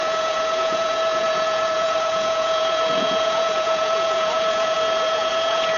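A faint, steady hum with a few higher overtones over a low hiss, unchanging throughout.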